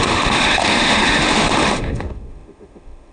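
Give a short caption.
Revell Lion 4x4 RC car's electric motor and drivetrain running, picked up onboard: a loud rattling drive noise with a steady whine underneath.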